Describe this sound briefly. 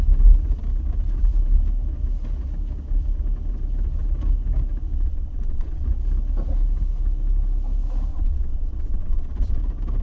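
Jeep driving off-road: a steady low engine and road rumble, with a few sharp knocks.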